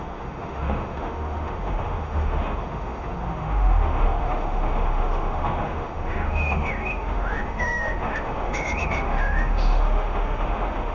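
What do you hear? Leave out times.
Small birds chirping.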